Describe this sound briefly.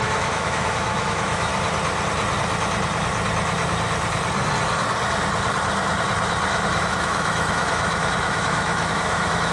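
John Deere 8310R tractor's 9.0 L diesel engine running steadily at low speed as the tractor drives slowly across gravel.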